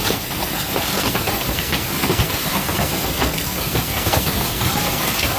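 Hail and heavy rain pelting down: a dense, steady clatter of hailstones striking the ground and a parked car within a constant hiss.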